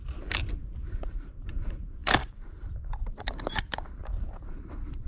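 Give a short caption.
Footsteps and rustling in dry grass with bumps and handling on the handheld camera: irregular crunches and clicks, a few sharper ones, over a low rumble of wind on the microphone.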